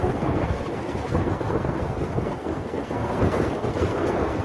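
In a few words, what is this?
wind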